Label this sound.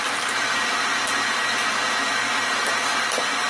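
background noise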